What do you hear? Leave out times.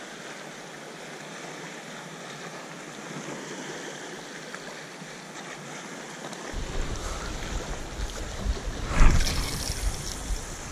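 Small waves lapping against shoreline rocks, a steady hiss of moving water.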